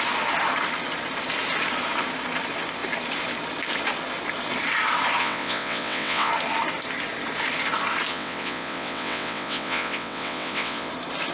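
Chicken pieces frying in a tomato-yogurt masala in a nonstick wok over high heat: a faint, steady sizzle, with a silicone spatula stirring and scraping through the pan now and then.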